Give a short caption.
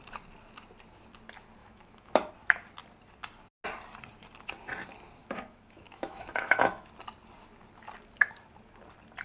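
Close-miked mouth sounds of a man eating rotisserie chicken and spaghetti.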